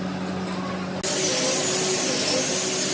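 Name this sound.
electric drill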